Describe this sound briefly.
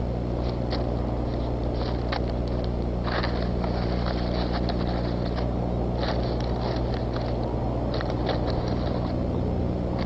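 A bald eagle working nesting material in its nest.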